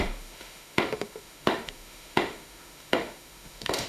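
Sharp clicks at a steady pace, about one every three-quarters of a second, each ringing briefly in a small room, like a count-in pulse before playing.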